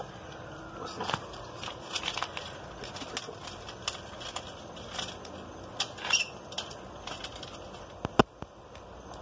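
Small dry twigs and sticks snapping, crackling and rustling as they are handled and packed into a tin-can hobo stove, in scattered sharp clicks. Near the end comes a single much louder sharp click as a lighter is struck to light the stove.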